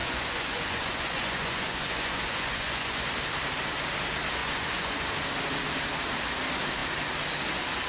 Full sound cycle of fountain @ Dabrowskiego square in Łódź